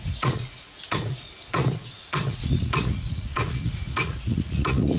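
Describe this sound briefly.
Large knife cutting on a wooden chopping block.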